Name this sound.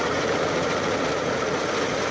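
truck engine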